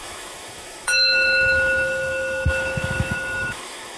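A small meditation bell struck once, ringing faintly with a clear, steady tone that fades out over about two and a half seconds, followed by a soft knock.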